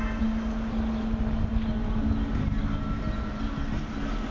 Berlin: Vermessungspunkt Maybachufer / Bürknerstraße - Klangvermessung Kreuzkölln ::: 29.05.2012 ::: 13:13
Berlin, Germany